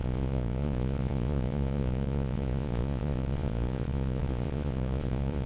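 Motorcycle engine running at a steady cruising speed, with wind rushing over the microphone.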